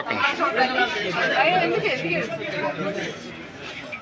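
Several people talking at once, their voices overlapping in a close crowd.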